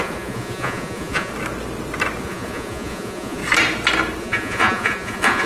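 Small plastic Littlest Pet Shop figures tapping and clicking as they are set down and moved on a wooden tabletop: a few light clicks, then a quicker run of sharper taps about three and a half seconds in.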